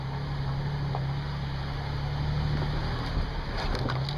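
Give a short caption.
Off-road vehicle's engine running at crawling speed over a rocky trail, its revs rising and falling in slow waves, with a few sharp knocks.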